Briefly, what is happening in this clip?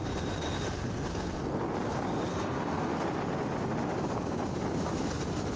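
Steady road and wind noise from a moving scooter in city traffic.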